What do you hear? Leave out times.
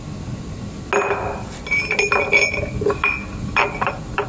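A threaded steel rod and a laser-cut round steel tube clinking against each other and against a tile floor: about a dozen sharp metallic clinks, each with a short ringing tone.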